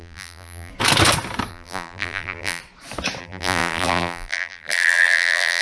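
A plastic bag of dry dog food rustling and crinkling as it is handled and opened, then dry kibble poured from a scoop rattling into a plastic measuring cup, the loudest part, starting about four and a half seconds in.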